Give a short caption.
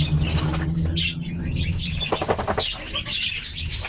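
Domestic pigeons bathing in tubs of water, beating their wings and splashing in repeated bursts.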